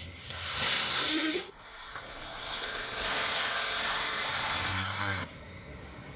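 Carbonated soda water hissing as the cap of its plastic bottle is twisted loose. There is a sudden loud burst of escaping gas just after the start that lasts about two seconds. A second long hiss of gas and spray then swells and cuts off suddenly about a second before the end.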